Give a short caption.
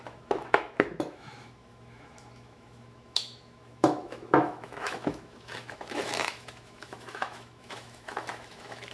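Plastic shrink wrap on a small boxed SSD being slit with a pocket knife and peeled away.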